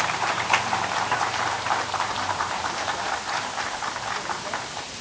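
Audience applauding, dense at first, then thinning out and dying away about four and a half seconds in.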